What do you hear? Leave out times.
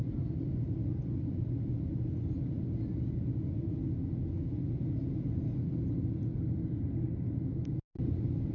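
Passenger airliner cabin noise.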